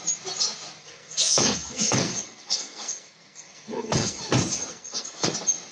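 Punches landing on a heavy bag: irregular thuds in short groups of two or three, with a lull in the middle.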